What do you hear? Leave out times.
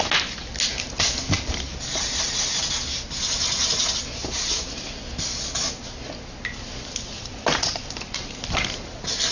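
Rummaging for a sheet of paper.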